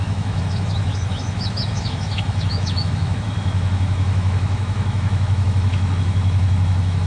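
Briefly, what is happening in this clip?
Steady low engine drone of a river barge, with birds chirping briefly several times over it.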